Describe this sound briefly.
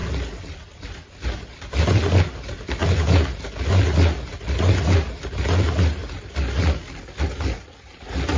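Steel martial-arts chain whip being swung and spun.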